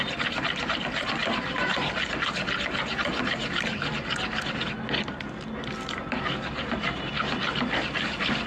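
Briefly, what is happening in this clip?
Red plastic spoon stirring a thickening white phenyl mixture in a small white bowl, rubbing and scraping quickly and continuously against the bowl.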